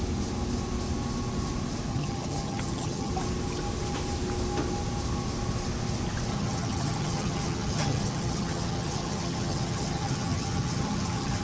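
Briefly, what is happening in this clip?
A steady mechanical hum made of several steady tones over a constant noise bed, with faint indistinct voices and a few light clicks.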